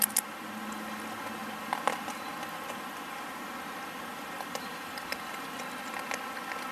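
A wild cottontail rabbit crunching a candy cane: a few sharp crunching clicks, the loudest pair under half a second in and another pair about two seconds in, with fainter ticks later, over a steady background hiss.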